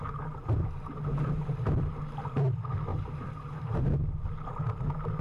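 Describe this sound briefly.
Wind buffeting the microphone of a camera mounted on an outrigger canoe, over water rushing and splashing along the hull as the canoe is paddled hard. The sound is loud and rumbling.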